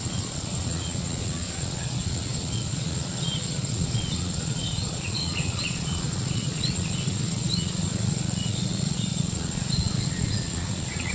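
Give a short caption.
Outdoor ambience.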